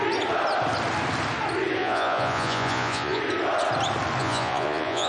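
Basketball game sound in an arena: the ball dribbled on the hardwood court and sneakers squeaking in short, high chirps, over a steady murmur of crowd voices.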